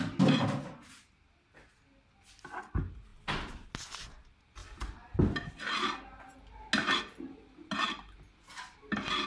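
A plastic spoon scraping and knocking against an aluminium bowl as fried chicken pieces are turned in a thick marinade: a string of separate short scrapes and knocks, with a brief silent pause about one and a half seconds in.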